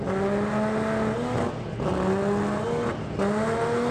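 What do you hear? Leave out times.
Race-car engine revved at the drag strip's starting line.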